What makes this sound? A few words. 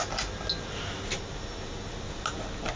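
rotary switch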